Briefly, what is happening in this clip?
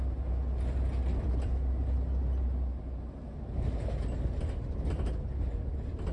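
Interior of a Scania N94UD double-decker bus on the move.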